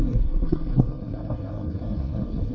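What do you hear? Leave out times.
A shallow rocky mountain stream running, a steady rush of water.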